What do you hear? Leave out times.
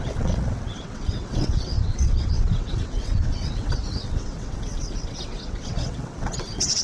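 Small songbirds chirping and calling softly.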